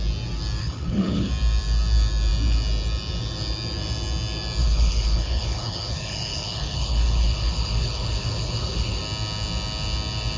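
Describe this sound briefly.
Tattoo machine buzzing steadily as it needles red ink into the skin.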